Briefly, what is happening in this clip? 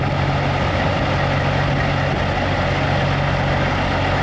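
Diesel semi-truck engines idling and running at low speed.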